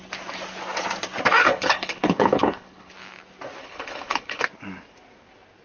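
Thin black plastic seedling cell tray crackling and clicking as it is handled and pulled from its outer tray, in a dense cluster of crackles from about one to two and a half seconds in, then a few more clicks.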